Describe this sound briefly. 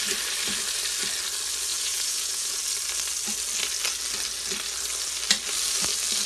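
Chicken thighs frying in oil in an Instant Pot's stainless steel inner pot on sauté: a steady sizzling hiss.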